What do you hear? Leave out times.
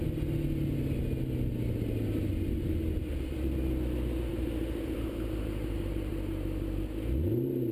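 Audi R8 engine through a Kreissieg aftermarket exhaust while driving.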